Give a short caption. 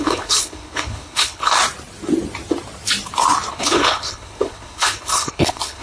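Biting and chewing corn kernels off the cob: a run of irregular, sharp crunches and mouth noises.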